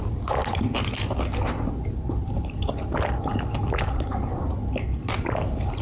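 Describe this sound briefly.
Close-miked chewing of a toasted potato sandwich, with scattered crunches and wet mouth clicks.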